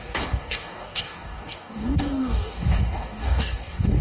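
A tennis racket strikes the ball with one sharp pop about a third of a second in. Several fainter knocks follow over the next two seconds.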